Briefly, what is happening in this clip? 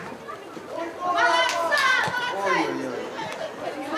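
Voices of players and onlookers calling out and chattering across a football pitch.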